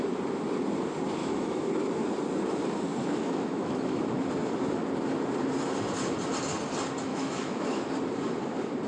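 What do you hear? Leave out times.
R62A subway train pulling into an underground station: a steady rumble that grows louder as it approaches.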